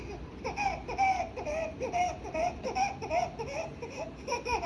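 A toddler laughing in short, high-pitched, repeated sounds, about three a second.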